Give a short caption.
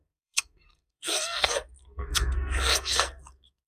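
Close-miked mouth sounds of eating: biting into, tearing and chewing boiled chicken and shredded salad. They come in wet bursts separated by a couple of short pauses.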